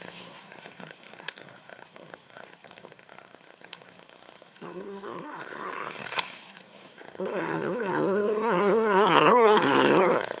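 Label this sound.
cat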